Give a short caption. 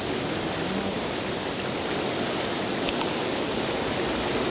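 A fast-flowing mountain river rushing steadily over rocks.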